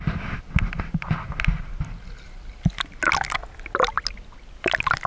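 Seawater sloshing and gurgling around a camera as it is dipped below the surface, with irregular splashes and bubbly clicks.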